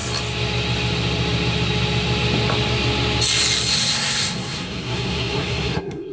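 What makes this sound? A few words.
table saw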